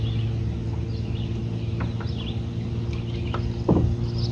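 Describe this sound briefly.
Minn Kota 30 lb-thrust electric trolling motor running with a steady hum, with a few short knocks against the kayak and faint bird chirps.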